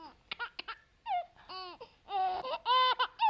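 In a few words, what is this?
baby laughter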